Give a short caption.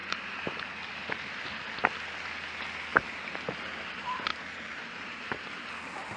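Steady rush of a shallow mountain stream spilling over a small weir.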